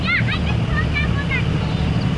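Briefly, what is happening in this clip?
A steady low rumble with a few short, high-pitched chirping calls over it.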